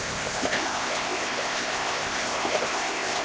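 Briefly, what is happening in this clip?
Shallow, rocky stream running over stones.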